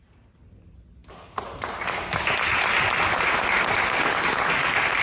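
A moment of near silence, then audience applause breaks out about one and a half seconds in and quickly builds to steady clapping.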